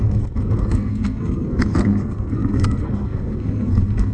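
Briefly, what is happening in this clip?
Bike being ridden down a rough, loose trail: wind rushing over the microphone and tyre noise, with scattered sharp knocks and rattles from the bike over the bumps.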